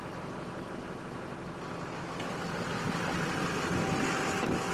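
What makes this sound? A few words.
diesel engine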